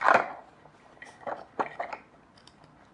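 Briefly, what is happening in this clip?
Irregular clicks, scrapes and rustles of hand handling: CD wheels on wooden skewer axles being pushed into 3D-printed plastic axle mounts on a cardboard chassis.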